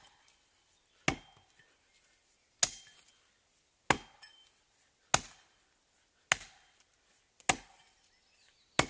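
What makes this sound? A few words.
axe chopping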